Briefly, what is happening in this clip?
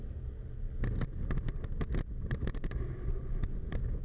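Twin outboard motors of a small inflatable towboat running steadily under load while towing a boat on a line, heard as a heavy low rumble with frequent sharp clicks and knocks.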